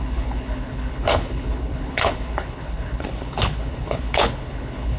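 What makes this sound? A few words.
slime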